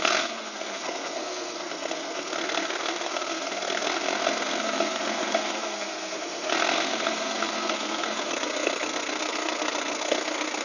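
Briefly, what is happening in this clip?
Restored 1951 Case D tractor's four-cylinder engine running at a steady pace as the tractor is driven.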